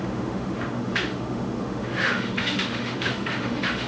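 Soft scuffs and taps of sneakers and hands on an exercise mat, a few early and a quick cluster in the second half as the feet are walked in from a plank, over a low steady room hum.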